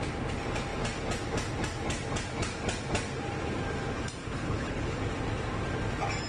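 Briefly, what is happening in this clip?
Diesel-electric locomotive running steadily at idle, a continuous low engine hum.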